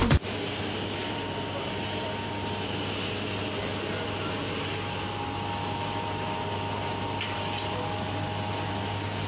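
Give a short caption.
Sawdust charcoal briquette extruder running: a steady low hum with a constant rushing noise from its motor and screw press.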